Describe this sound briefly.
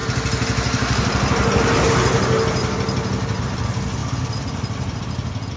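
Motorcycle engines running as the bikes ride past.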